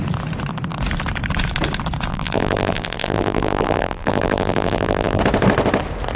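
Machine-gun fire in long automatic bursts, rapid shots close together, heaviest about two and a half seconds in and again from about four to five and a half seconds in.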